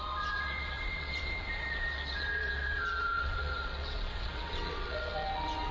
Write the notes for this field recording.
In the Square, Small village, Next to the temple, Traffic Sound